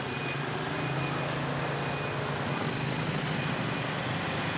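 Street traffic, mostly motorbike engines, running past as a steady low rumble that swells as a vehicle goes by about two and a half seconds in. Over it, faint short high tones repeat about every half second, with a few brief sharp chirps.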